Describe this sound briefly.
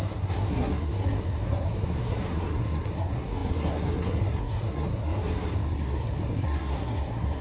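Tram riding along the track, heard from inside the car: a loud, steady low rumble of the running tram.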